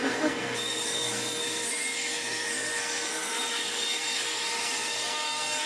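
A sliding table saw runs and cuts through a wooden board. It makes a steady whine with several tones over a broad rushing noise, and a higher hiss joins about half a second in.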